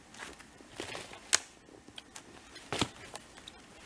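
Footsteps crunching in snow, a few irregular steps, with a sharp crack about one and a half seconds in, the loudest moment.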